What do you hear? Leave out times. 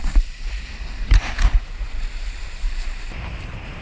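Wind buffeting a body-mounted action camera's microphone while kitesurfing, over the rush and spray of the board cutting through choppy water.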